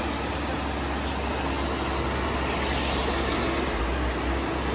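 Heavy diesel dump truck engine running under load, a steady deep rumble that swells briefly about three and a half seconds in.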